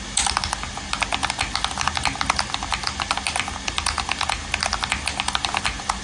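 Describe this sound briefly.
Fast, continuous typing on a split mechanical keyboard, a rapid patter of keystrokes at about 80 words a minute.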